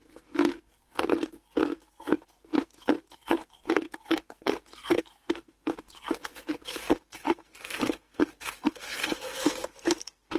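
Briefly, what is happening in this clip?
Crushed ice being bitten and chewed close to the microphone.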